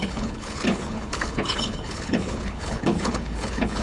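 An old Lada sedan's body and suspension creaking and knocking as several people rock it up and down, with irregular knocks about once a second over a steady low rumble.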